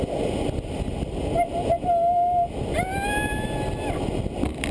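Glider rolling out on its landing wheel over a grass airfield: a steady, rough rumble. Twice a held, steady squeal sounds over it, the second lasting about a second.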